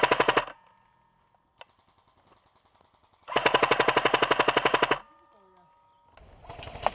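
Airsoft rifle firing full-auto bursts of rapid shots, about fifteen a second: one burst ending just under a second in, a second lasting about a second and a half a few seconds later, then another rattle of rapid fire starting near the end.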